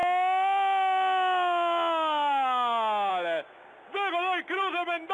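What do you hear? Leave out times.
Radio football commentator's long held 'gol' shout calling a goal: one sustained note that swells slightly.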